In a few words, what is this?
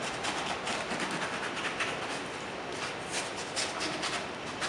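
knife scraping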